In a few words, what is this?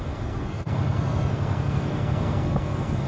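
police siren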